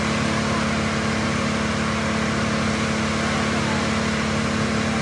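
Engine-driven tree-cutting machinery running steadily: one constant drone that holds the same pitch throughout.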